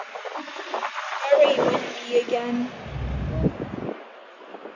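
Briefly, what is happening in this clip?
Strong wind buffeting the microphone in gusts.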